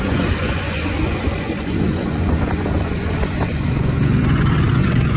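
Motor scooter engine running as it is ridden, getting louder about four seconds in.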